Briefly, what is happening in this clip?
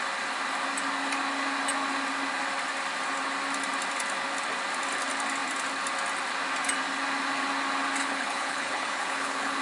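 Steady machine hum of a workshop, with a handful of sharp metallic clinks of hand tools on bolts while an engine is refitted.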